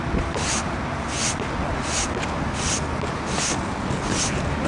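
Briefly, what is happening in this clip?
A plastic screw-in beach umbrella sand anchor being twisted into beach sand by hand.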